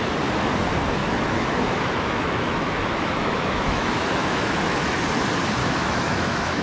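Steady rush of surf: small waves breaking and foamy water washing through the shallows.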